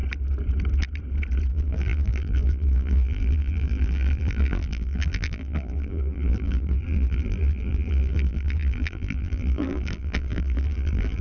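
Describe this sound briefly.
Mountain bike riding fast down a rocky trail, heard from a handlebar-mounted camera: wind rumbling on the microphone, with constant rattling and knocking as the bike and its knobby tyres bounce over loose stones.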